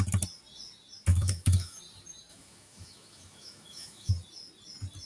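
Chromebook keyboard keystrokes and clicks in a few short clusters with pauses between, over faint, rapidly repeated bird chirps in the background.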